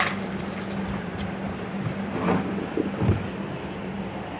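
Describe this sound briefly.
Plastic storage boxes and a wooden drawer being handled while paint colours are taken out: irregular knocks, clicks and rattles.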